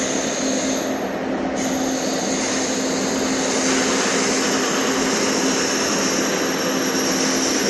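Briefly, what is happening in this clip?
Machinery running steadily: a constant hum under an even mechanical noise.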